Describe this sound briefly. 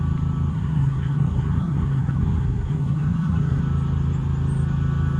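Boat motor running steadily at low speed, a constant low hum with a faint buzz.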